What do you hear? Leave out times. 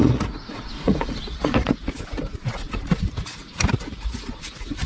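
Irregular plastic clicks and knocks as a Remis cab blind's side rail is pushed and worked into its clips along the van's windscreen pillar.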